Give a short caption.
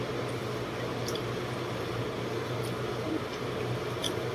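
Wet mouth sounds of chewing rice and fish eaten by hand: scattered faint smacking clicks.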